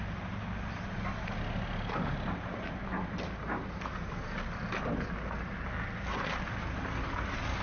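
A heavy truck's diesel engine idling steadily, with a few scattered light knocks and clicks over it.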